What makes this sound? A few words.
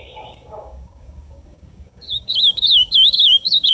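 ultramarine grosbeak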